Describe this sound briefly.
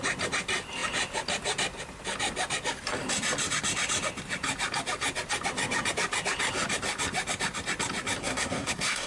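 Round needle file rasping back and forth on a plastic toy axle post built up with super glue and baking soda, shaping it round: quick, light, repeated strokes.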